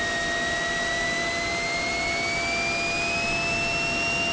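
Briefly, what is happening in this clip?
Cockpit noise of a Cessna T182T Skylane taxiing, its turbocharged 540-cubic-inch Lycoming six-cylinder engine and propeller running steadily.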